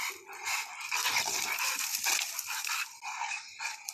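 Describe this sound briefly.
Two mastiff-type dogs play-fighting in the dirt: irregular scuffling with dog vocal sounds.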